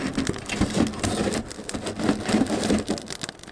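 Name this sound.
wood stove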